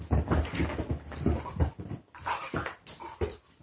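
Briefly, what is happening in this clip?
Two dogs, a beagle and a smaller black-and-white dog, play-fighting on a couch: a busy run of scuffling and thumps against the cushions.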